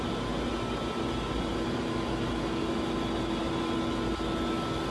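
Steady mechanical hum with a few unchanging tones over an even hiss, such as an air-handling unit or other running machine gives off.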